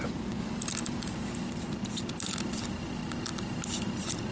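Small Phillips screwdriver turning out a metal screw from a laptop screen hinge bracket, giving scattered light clicks and ticks in a few short clusters as the bit works in the screw head.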